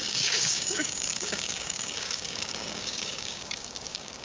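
Steps crunching and scraping on icy, crusted snow, as a dog and the people with it move over the frozen surface.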